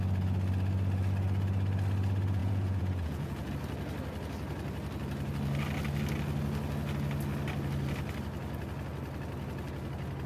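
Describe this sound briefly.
Steady low drone inside a moving car from the engine and road.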